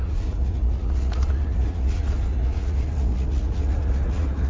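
A hand screwdriver with a T20 Torx bit turns out a blower-motor mounting screw: faint scraping with a couple of light clicks. A steady low rumble runs underneath.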